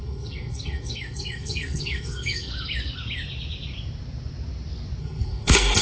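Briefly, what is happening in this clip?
A bird sings a quick run of about a dozen falling whistled notes ending in a brief trill.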